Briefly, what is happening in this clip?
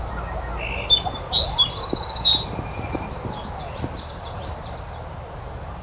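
A songbird singing: a run of short high notes.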